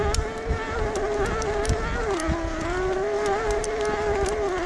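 Mid-drive motor of a 2022 Specialized Turbo Levo S-Works e-mountain bike whining loudly under pedalling: a steady high whine that dips slightly in pitch about two seconds in and comes back up. The owner calls it a horrible grinding sound, far louder than the motor should be, and a shop told him something is wrong with the motor.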